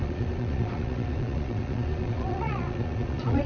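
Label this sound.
baby cry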